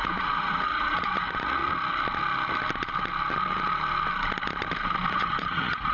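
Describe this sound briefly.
Dirt bike engine running at a fairly steady, even speed while riding a dirt trail, heard from on the bike itself so the engine note dominates.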